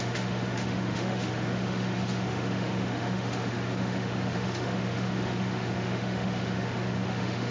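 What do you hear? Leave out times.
Steady low electrical hum.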